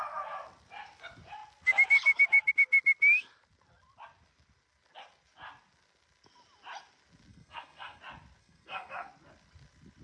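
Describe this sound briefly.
Puppies yipping and whimpering in short calls.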